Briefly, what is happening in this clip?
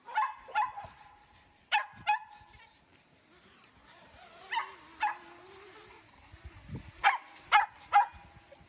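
Dogs barking in short, sharp barks.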